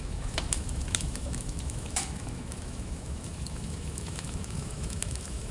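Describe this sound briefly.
Wood fire crackling: irregular sharp pops and snaps over a low steady rumble.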